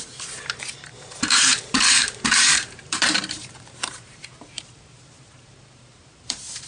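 A hand-held adhesive tape runner drawn in four quick rasping strokes across the back of a cardstock photo mat, with paper handling, then a single sharp tap near the end.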